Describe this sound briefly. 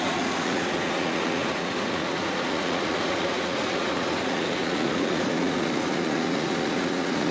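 Helicopter cabin noise in level flight: engine and rotor heard from inside the cabin as a steady, even noise with a few faint steady tones in it.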